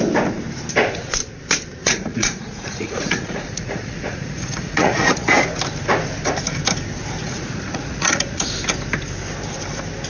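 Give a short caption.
A metal hand tool clicking and scraping on a battery terminal clamp as the battery cable is fastened and tightened. The sharp clicks come unevenly, over a steady low background hum.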